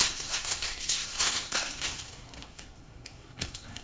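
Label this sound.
foil wrapper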